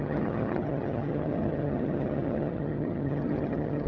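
Renault Premium truck driving at speed, heard from inside the cab: a steady drone of engine and road noise.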